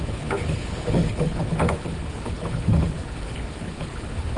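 A few scattered knocks and bumps on a small wooden hydroplane's hull as a person climbs down into its cockpit, over a low, uneven rumble.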